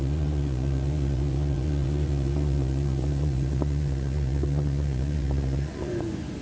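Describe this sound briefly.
Boat engine running steadily as the boat cruises.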